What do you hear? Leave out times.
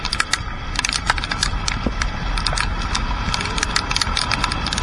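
Motorcycle riding in the rain, wind and engine rush with raindrops ticking sharply and irregularly on the camera.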